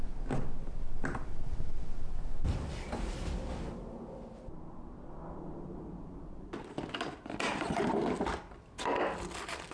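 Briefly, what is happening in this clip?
Hands handling Christmas baubles and their clear plastic and cardboard packaging: crinkling, clicks and light knocks in irregular bursts.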